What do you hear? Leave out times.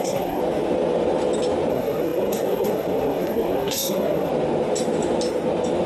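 Steel die blocks of a blacksmith's guillotine tool being handled and swapped, clinking against the steel tool body several times.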